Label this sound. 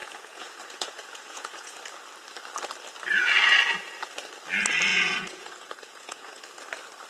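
red deer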